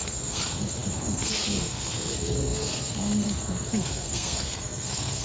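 Insects keeping up a steady, high, even drone in woodland, with scattered faint crunches and rustles through it.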